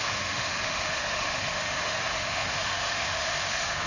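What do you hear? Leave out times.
Small engine of a walk-behind power tiller running steadily while it pulls a ridger through soil. The tone changes abruptly a few times.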